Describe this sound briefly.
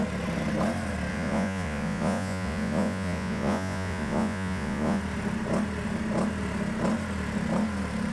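Ducati Panigale V2 Supersport race bike's twin-cylinder engine with a racing exhaust. It idles.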